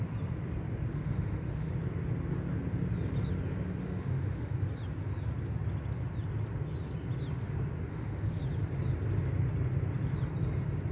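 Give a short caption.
Steady low rumbling outdoor background noise, with faint short high chirps now and then.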